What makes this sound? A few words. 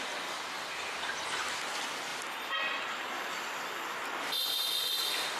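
vehicle horn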